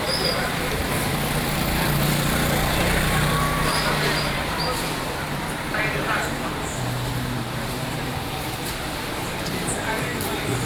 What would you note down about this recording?
Walking through the traditional market, Please turn up the volume a little. Binaural recordings, Sony PCM D100+ Soundman OKM II